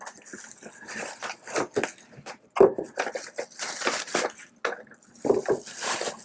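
Bubble wrap crinkling and rustling against cardboard as a bubble-wrapped wooden pochade box is handled and lifted out of its shipping box, with a sharper knock about two and a half seconds in.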